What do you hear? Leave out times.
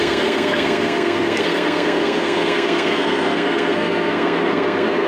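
Raw bone-in meat and spices being mixed by hand with a spoon in a metal pot, with wet squishing and a few light clicks against the pot, over a steady background hum.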